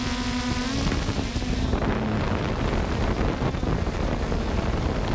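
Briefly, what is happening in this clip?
3DR Solo quadcopter's electric motors and propellers running loudly close to the camera, a steady hum whose pitch shifts several times.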